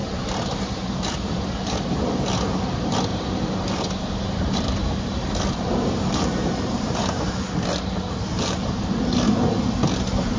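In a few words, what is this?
screw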